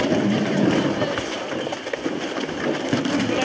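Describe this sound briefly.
A group of children and adults chattering and calling at once, indistinct, as they lift and carry a canoe.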